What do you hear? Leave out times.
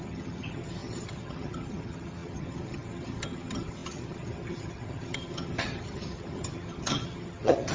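Metal spoon clinking and scraping against a ceramic soup bowl while stirring and lifting soup. The clinks are scattered.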